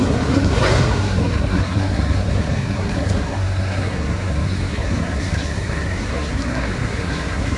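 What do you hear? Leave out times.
Steady low rumble of outdoor field ambience, with a fainter hiss above it.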